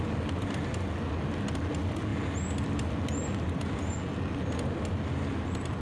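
Steady low drone of a vehicle riding up a paved road, with road and wind noise on the microphone. A few short high chirps sound near the middle.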